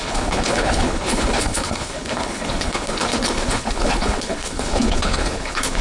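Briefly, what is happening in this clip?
Domestic pigeons cooing in a loft, with scuffling, knocks and bumps as a pigeon is caught by hand from its cage.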